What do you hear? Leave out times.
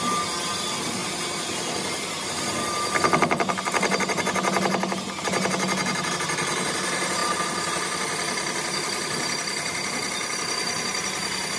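Metal lathe turning a steel workpiece, the tool bit cutting and peeling off curled chips: a steady machine-and-cutting noise with high whining tones.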